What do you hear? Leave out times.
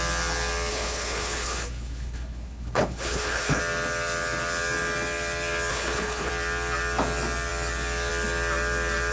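Electric dog-grooming clippers running with a steady hum as they cut through the coat.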